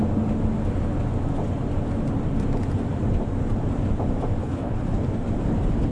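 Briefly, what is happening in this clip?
Cabin noise of a Hino RK-chassis executive coach cruising on a highway: steady engine drone and road noise.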